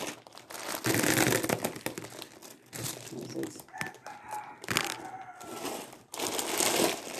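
Plastic bags of beads crinkling as they are handled, with a rooster crowing once, one drawn-out call, about halfway through.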